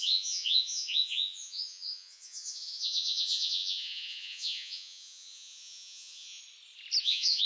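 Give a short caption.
Small birds chirping.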